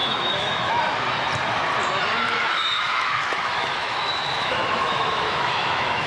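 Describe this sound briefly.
Indoor volleyball play in a large hall: a steady din of many players and spectators talking and calling out, with volleyballs being struck and bouncing on the court. Short high-pitched squeaks come and go throughout.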